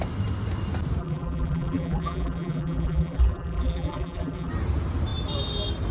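Steady low rumble of street traffic with voices in the background, and a few quick clicks in the first second.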